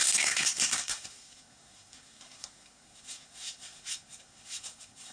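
A tarot deck being riffle-shuffled: a fast crackling run of card edges flicking together for about a second and a half, then a few soft scattered clicks of cards being handled.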